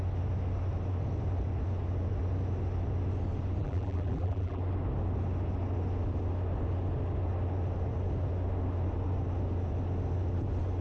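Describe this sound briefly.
Motorcycle under way at a steady speed: a constant low engine drone under an even rushing noise, with no change in pace.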